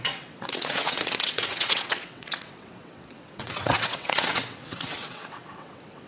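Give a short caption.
A cardboard box being unpacked, its flaps and the plastic wrapping inside rustling and crinkling in four bursts.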